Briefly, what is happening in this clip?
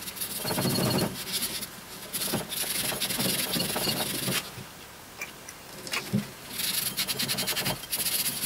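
Cloth rag faintly rubbing and wiping over a lathe countershaft's metal stepped pulleys and shaft, in irregular scrubbing strokes, with an occasional light knock of the parts being handled.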